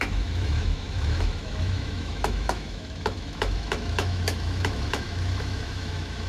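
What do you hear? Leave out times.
Steady low roar of a gas burner under a steel karahi, with a metal ladle clicking and scraping against the pan as the chicken and tomatoes are stirred and mashed.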